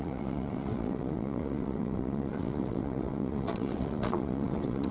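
Steady low rumble of an LNER passenger train in motion, heard from inside the carriage, with two light clicks near the end.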